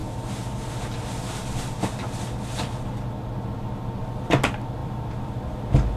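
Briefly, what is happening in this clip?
Off-camera rummaging and handling of objects.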